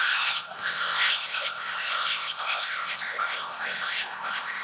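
A large flock of domestic geese honking continuously, many calls overlapping.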